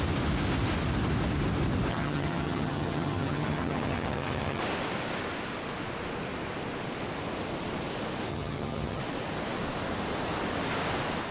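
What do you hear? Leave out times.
Sea surf washing against rocks.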